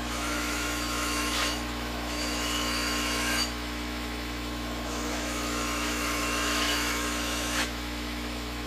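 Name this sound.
bench grinder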